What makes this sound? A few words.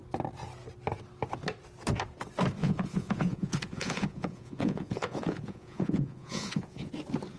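air filter housing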